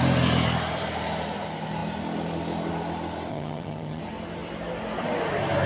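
Steady low engine drone of a passing motor or aircraft, swelling in the first second and again near the end.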